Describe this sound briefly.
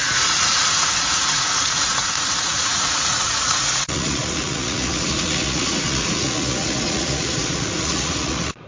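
Beef sizzling on a hot ridged grill pan, a steady frying hiss with a few louder surges.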